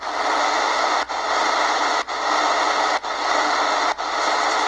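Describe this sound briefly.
Shortwave band noise from an Eton Grundig Executive Satellit portable radio's speaker, a steady hiss with no station, while the radio is tuned in AM mode slowly up through the bottom of the 80-metre ham band.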